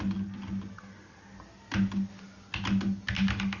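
Typing on a computer keyboard: short runs of keystrokes, a pause of over a second, then a quicker run of keys.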